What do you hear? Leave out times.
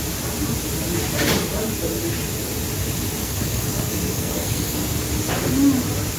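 Kebab shop ambience: a steady low rumble with indistinct background voices and a few brief clicks.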